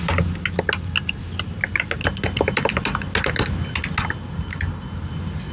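Computer keyboard typing: an irregular run of key clicks, thickest about one and a half to three and a half seconds in, stopping about a second before the end.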